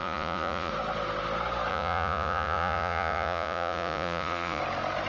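Mitsubishi Colt Diesel light truck's diesel engine running steadily under load while the truck works through mud, its pitch shifting about four seconds in.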